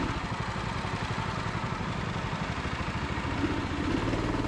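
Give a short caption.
Go-kart engine running continuously as the kart is driven around the track, heard from the driver's seat over a dense low rumble.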